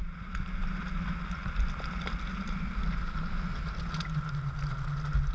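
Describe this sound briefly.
Nissan Terrano SUV's engine running under load on a gravel track.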